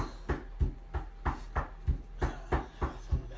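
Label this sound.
dog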